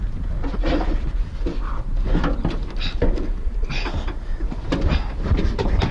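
Scuffs, scrapes and knocks of hands and shoes against the metal engine cowling of a Boeing 747 as someone climbs up it, over a steady low rumble of wind on the microphone.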